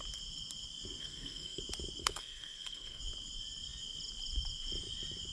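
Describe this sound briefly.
A steady high chirring chorus of night insects, with a few sharp clicks and some low rustling.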